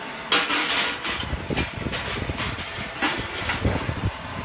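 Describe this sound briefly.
Metal-cutting band saw running through galvanized steel pipe: a steady machine noise with a faint whine and hiss, broken by several sharp metallic clanks.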